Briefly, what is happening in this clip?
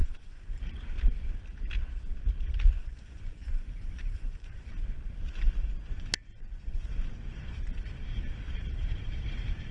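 Skate skis hissing and scraping over packed snow.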